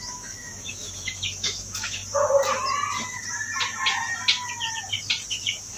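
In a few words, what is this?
rooster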